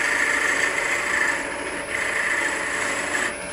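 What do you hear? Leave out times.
Turning tool cutting a spinning mahogany spindle on a wood lathe.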